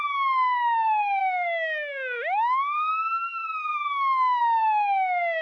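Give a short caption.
Siren wailing: each cycle rises quickly in pitch.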